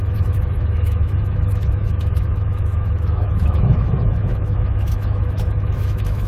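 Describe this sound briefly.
Cabin noise of a Virgin Trains Class 390 Pendolino electric train running at speed: a steady low rumble of wheels on rail with a constant hum and scattered faint clicks.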